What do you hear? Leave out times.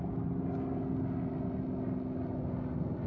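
Airbus A320-232's twin IAE V2500 turbofan engines at takeoff thrust, a steady deep rumble through the takeoff roll, liftoff and climb-out.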